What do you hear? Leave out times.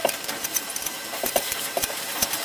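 Fire cement being scraped from a plastic tub with a small knife and pressed into the stove's flue collar: scattered light scrapes, clicks and squishes.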